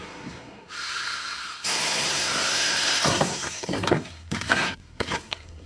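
A power drill running: a short burst about a second in, then a steady whine for about a second and a half, cutting off into a string of sharp clicks and knocks.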